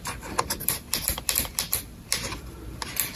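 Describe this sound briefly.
Irregular light plastic clicks and taps as the cracked-open plastic housing of a Stanley FatMax rechargeable spotlight is handled.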